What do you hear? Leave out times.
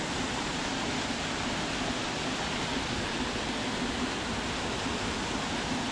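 Waterfall rushing: a steady, loud wash of falling water.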